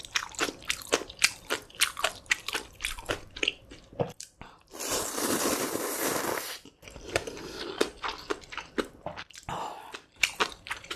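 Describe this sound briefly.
Close-miked chewing of crunchy fresh kimchi (geotjeori).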